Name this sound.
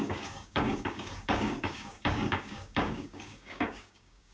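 rolling pin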